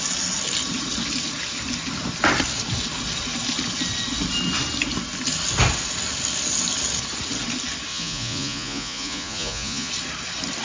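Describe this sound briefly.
Kitchen faucet running into a stainless steel sink while wet hair bundles are rinsed under the stream, washing the shampoo out. A few sharper splashes or knocks break the steady flow.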